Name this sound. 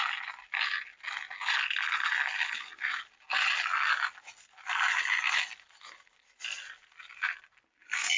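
gravel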